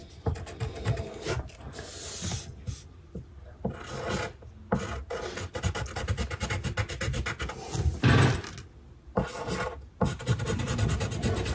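Wooden pencil scratching on paper as a drawing is sketched: irregular short strokes with brief pauses, and one louder scrape about eight seconds in.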